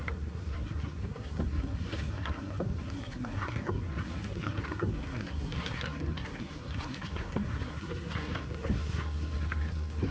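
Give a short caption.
Water trickling and lapping against a kayak's hull as it moves over calm water.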